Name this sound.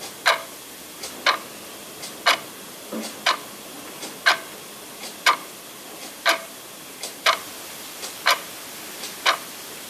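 clock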